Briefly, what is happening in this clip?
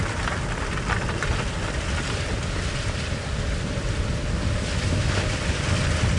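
Road and wind noise of a moving car: a steady low rumble with a faint constant hum.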